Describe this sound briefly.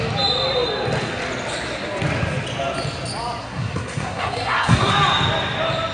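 Indoor volleyball game: ball strikes and bounces, sneakers on the court and players' voices calling out, repeated throughout.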